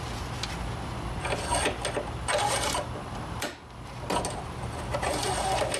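Metal engine-oil dipstick being wiped with a rag and slid down into its tube and drawn out again, with scraping, rattling rubs and a sharp click a little before the middle as it seats, then a second click and more rubbing as it is pulled out to read the level.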